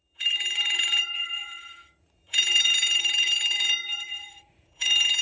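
Spring-wound mechanical fire alarm bell from an old heat detector, its clapper striking rapidly in three bursts of about a second each, with the bell ringing on briefly after each burst.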